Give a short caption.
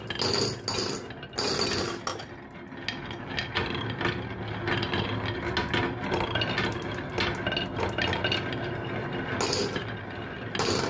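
Glass marbles rolling down carved wooden zigzag marble-run boards: a steady wooden rolling rumble, with frequent sharp clicks as the marbles hit the bends of the track and each other.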